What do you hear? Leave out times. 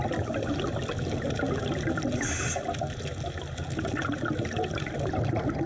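Scuba regulator breathing recorded underwater.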